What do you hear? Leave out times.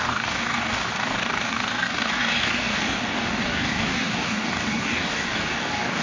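Eurocopter EC135 helicopter with twin turboshaft engines hovering low and settling onto a helipad: a steady turbine and fenestron whine over a heavy rotor beat.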